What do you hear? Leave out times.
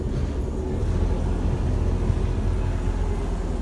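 Rear-engined Daimler Fleetline double-decker bus on the move, heard from inside the lower deck: a steady low engine drone whose note shifts as the bus changes speed.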